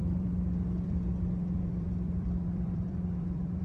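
Big-block Chevrolet V8 of a 1976 El Camino cruising at steady highway speed, heard from inside the cab: an even engine drone with a strong low hum over road rumble.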